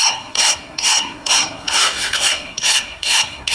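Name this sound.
file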